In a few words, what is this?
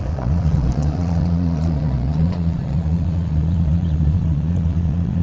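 train horn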